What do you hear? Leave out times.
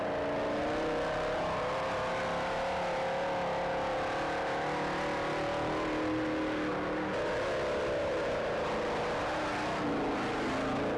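Off-road trials vehicle's engine revving loudly in mud, its pitch rising and falling repeatedly.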